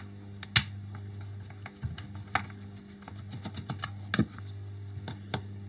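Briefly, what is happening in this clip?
Scattered small clicks and taps of hand screwdrivers working Torx screws out of a DeWalt DCS355 oscillating multi-tool's plastic clamshell housing, with the plastic body shifted in the hands, over a faint steady low hum.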